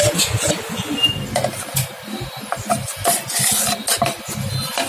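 A spoon scraping thick cream out of a container and dropping it into a steel mixer-grinder jar: soft scrapes with light clicks and taps, the loudest right at the start and another sharp click near the end.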